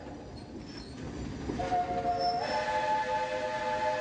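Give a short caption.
A 1928 Shay geared steam locomotive's whistle sounds a chord of several notes in three blasts.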